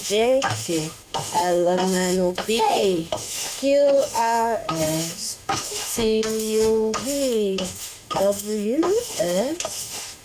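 A long wooden spoon stirring honey-coated popcorn in a metal pot, with rustling and scraping strokes. Over the stirring, a voice sings a tune with held notes and gliding pitch.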